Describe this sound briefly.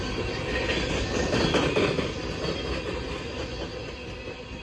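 Union Pacific coal train's hopper cars rolling past, a steady rumble of wheels on rail with clacking over the joints.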